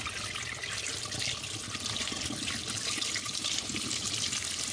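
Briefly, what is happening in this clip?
Kitchen tap running steadily onto lettuce and parsley being rinsed by hand in a stainless steel colander.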